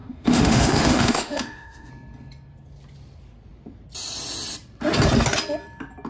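Briggs & Stratton lawnmower engine spun over twice by a drill for about a second each, with a short hiss of starting fluid sprayed into the intake between the two cranks. The engine is being tested on ether for compression and spark.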